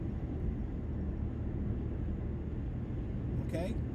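Steady low rumble of car-cabin noise from the car's engine and road, heard from inside the car.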